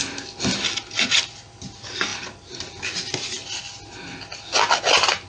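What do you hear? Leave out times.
A handheld paper distresser scraping along the edges of kraft cardstock in short, irregular strokes, roughening and fraying the edges.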